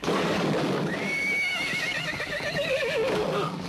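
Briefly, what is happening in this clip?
Horses whinnying.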